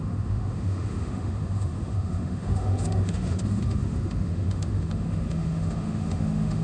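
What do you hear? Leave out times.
Car engine and tyre noise heard from inside a car driving at low speed.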